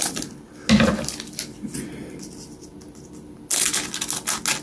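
Foil wrapper of a Pokémon trading card booster pack crinkling as it is handled, then, near the end, scissors cutting it open in a run of crisp, crackling snips.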